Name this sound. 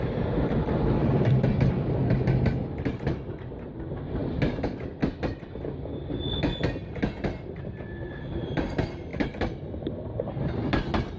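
passenger train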